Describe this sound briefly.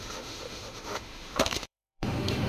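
A few light taps and knocks on a tabletop as medicine vials and supplies are handled, over faint room noise.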